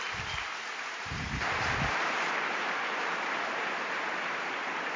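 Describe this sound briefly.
Audience applauding steadily.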